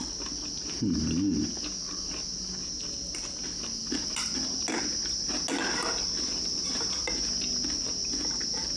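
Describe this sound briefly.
Insects trilling in one steady, unbroken high drone, with spoons and forks clicking against bowls and plates as a meal is eaten, and a few brief murmurs.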